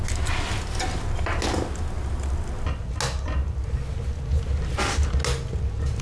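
Small stainless-steel G-Stove wood stove being fed and burning: a handful of sharp knocks and crackles from wood against the metal firebox, spread through, over a steady low rumble.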